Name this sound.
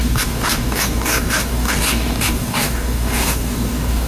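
fountain pen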